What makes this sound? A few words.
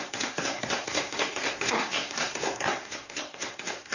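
playing cards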